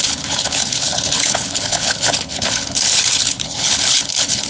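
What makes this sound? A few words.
plastic wrapping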